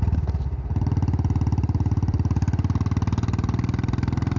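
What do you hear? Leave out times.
Royal Enfield Bullet's single-cylinder engine running under way, its exhaust note falling away briefly several times before picking up again.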